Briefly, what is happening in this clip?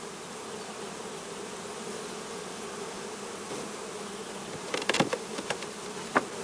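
Honeybees buzzing steadily, the continuous hum of a colony.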